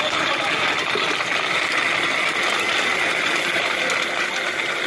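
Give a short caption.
Electric countertop blender switched on and running steadily, its motor and blades churning mango pieces into juice.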